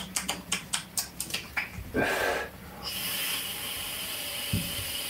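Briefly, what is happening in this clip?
Someone vaping on an e-cigarette.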